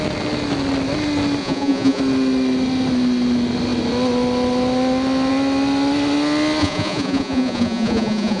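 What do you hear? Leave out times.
2014 BMW S1000RR superbike's inline-four engine heard onboard at racing speed, with wind rush.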